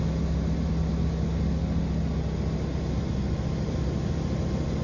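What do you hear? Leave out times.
Light aircraft's propeller engine droning steadily, heard from inside the cabin.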